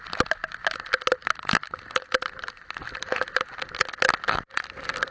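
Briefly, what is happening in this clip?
Rain hitting the camera in dense, irregular clicks and crackles during typhoon weather.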